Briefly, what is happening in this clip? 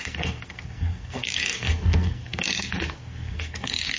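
Needle-nose pliers clicking and scraping against the screw-type piston of a Mazda RX-7 rear brake caliper as the piston is turned to back it out of the bore. Small metal clicks and short scrapes come at irregular intervals.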